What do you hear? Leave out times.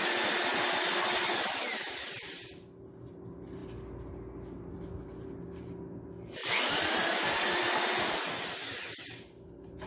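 Corded electric drill boring holes through the thin side wall of a plastic flowerpot.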